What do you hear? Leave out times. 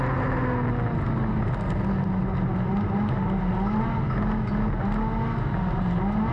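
Dirt-track race car's engine running hard at racing speed, heard from inside the cockpit. Its pitch falls off and climbs back up again and again as the car slows into each turn and accelerates down the straights.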